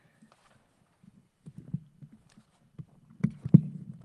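Handheld microphone being handled and passed from one person to another: scattered knocks, clicks and low bumps on the mic, the loudest near the end.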